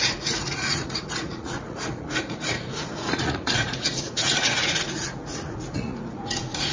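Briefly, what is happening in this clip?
A small knife scraping and rubbing around the inside edge of a bowl to loosen set, steamed colostrum-milk pudding (junnu) from the sides.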